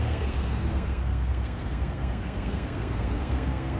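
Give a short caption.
Busy city street traffic.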